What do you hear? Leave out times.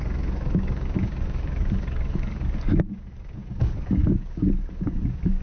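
Engine of a small off-road vehicle running steadily as it drives along a snowy track.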